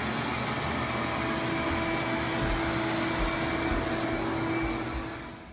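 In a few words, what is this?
electric motor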